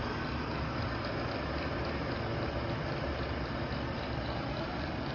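1999 TRAK DPM 3-axis CNC mill running a demonstration program, its motors giving a steady whirring hum as the axes move.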